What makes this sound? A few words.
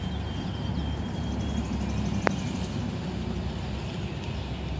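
outdoor ambience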